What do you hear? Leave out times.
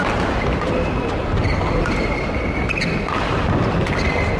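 Badminton rally.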